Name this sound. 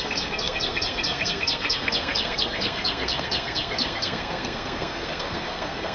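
bird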